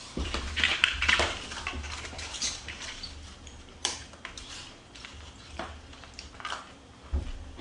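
Metal spoons clinking and scraping against ceramic soup bowls as two people eat, with a few scattered sharp clicks.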